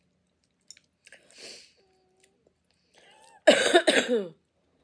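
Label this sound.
cough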